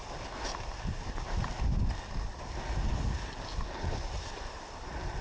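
A dog-pulled sled's runners sliding over a packed snow trail, a low rumble with wind noise on the microphone. There is a heavier jolt about two seconds in.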